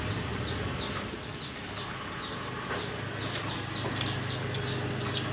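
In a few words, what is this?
bird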